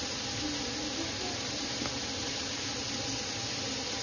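Soup boiling hard in an aluminium stockpot, a steady bubbling hiss.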